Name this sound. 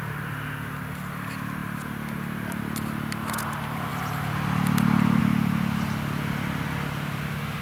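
helicopter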